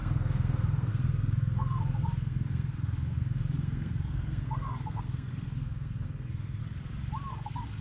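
A vehicle engine, perhaps a passing motorbike, runs with a low hum that slowly fades as it moves away. A single sharp click comes at the start. A bird gives a short rising-and-falling call with a couple of quick notes after it, three times, about two and a half seconds apart.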